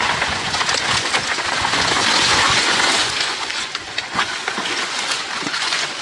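Rustling and crackling of banana plant material being handled, with scattered snaps and a louder rustle about two seconds in.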